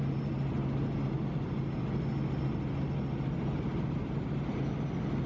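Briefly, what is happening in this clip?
Light piston helicopter in cruise flight, heard from inside the cabin.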